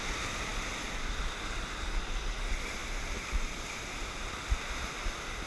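Whitewater rapids rushing steadily around an inflatable raft, with a few short low thumps on the microphone.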